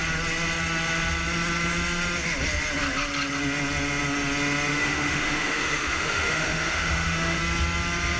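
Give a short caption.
Rotax Junior Max 125cc two-stroke kart engine at racing speed.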